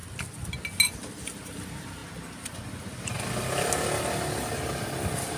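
Street traffic noise, with a motor vehicle passing close by from about three seconds in and growing louder. A metal spoon clinks once on a bowl about a second in.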